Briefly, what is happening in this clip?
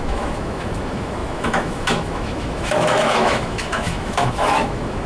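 Sheet-metal back panel and bottom pan of a small electric kiln being moved and pivoted aside by hand: scattered light clicks and rubs.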